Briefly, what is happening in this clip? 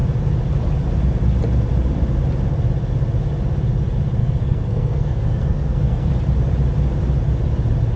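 A sailing yacht's engine running steadily under way, a low drone with a steady hum, as the boat motors in light wind.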